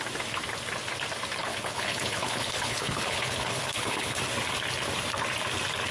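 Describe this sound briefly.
Chicken wings deep-frying in hot oil in a wire basket in an electric deep fryer: a steady, dense bubbling crackle.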